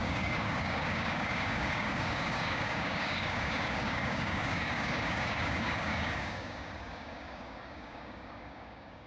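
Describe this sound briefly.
N700-series Shinkansen passing at high speed.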